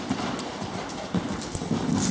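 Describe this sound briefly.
Horse cantering on indoor arena footing, its hoofbeats thudding irregularly.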